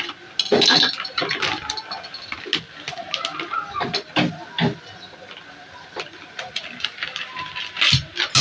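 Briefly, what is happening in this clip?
Plastic zip-lock bag crinkling and rustling as hands handle it and pull its seal open, in scattered small crackles.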